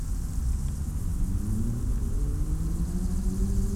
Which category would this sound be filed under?
Soundscapes > Nature